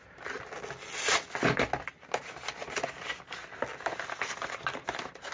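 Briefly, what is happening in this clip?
Cardboard backing of a plastic blister pack being torn and peeled apart by hand.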